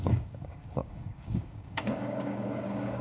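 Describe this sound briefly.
A motorised sliding blackboard panel moving up.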